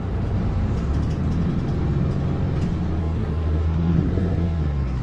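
Mercedes-Benz O530 Citaro bus's OM 906 hLA six-cylinder diesel engine running under way, heard from inside the passenger cabin as a steady low drone with slight shifts in pitch. It comes in just after the start.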